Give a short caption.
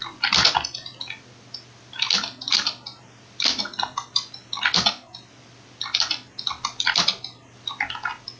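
Computer mouse clicks and keyboard key presses.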